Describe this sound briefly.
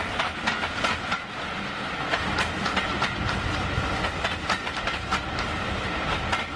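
Steam locomotive working hard as it hauls a train past.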